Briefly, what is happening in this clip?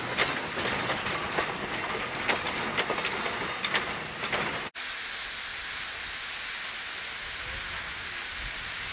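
Garratt steam locomotive moving slowly past.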